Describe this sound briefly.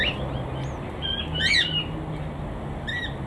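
Small birds giving short, scattered chirps, about six in all.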